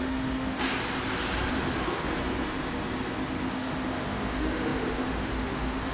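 Steady low machine hum with a constant tone, and a brief burst of hissing noise about half a second in that fades away within a second.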